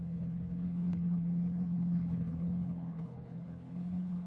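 A car engine running loudly at a steady, held pitch, easing off slightly about three seconds in.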